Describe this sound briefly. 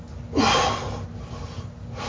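A man breathing hard under the effort of holding a headstand.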